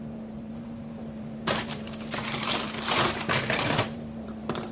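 Plastic sleeve of wafer ice cream cones crinkling and crackling as a cone is pulled out of it: a dense run of small crackles lasting about two seconds, then a brief softer rustle near the end. A faint steady low hum runs underneath.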